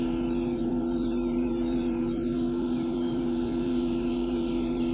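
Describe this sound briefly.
TIG welding arc on a stainless-steel pipe turning on a welding rotator, with a steady electrical hum.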